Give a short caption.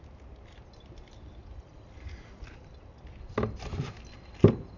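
Hands handling a diesel fuel filter: faint rustling.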